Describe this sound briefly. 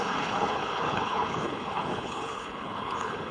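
Boeing 737-800's CFM56-7B turbofan engines at takeoff thrust, a broad jet noise that fades steadily as the aircraft climbs away.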